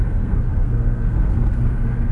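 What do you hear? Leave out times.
Steady low rumble of a moving vehicle.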